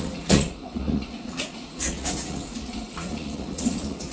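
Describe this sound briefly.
Kitchen tap running into a stainless steel bowl as a webfoot octopus is rinsed by hand, with a few light knocks of the bowl and hands.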